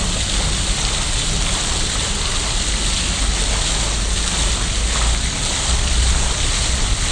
yokohama, fountain at stadium
A water fountain close to the baseball stadium. The sound of the water spraying unregular in the early morning wind and then a bigger crowd of school pupils passing by two by two.
international city scapes - social ambiences and topographic field recordings